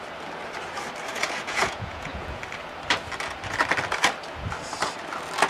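A cardboard Funko Pop box being opened by hand and the figure pulled out in its clear plastic packaging: irregular crinkling and clicking of plastic and cardboard, with a few sharper crackles.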